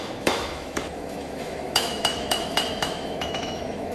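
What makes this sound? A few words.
hammer and anvil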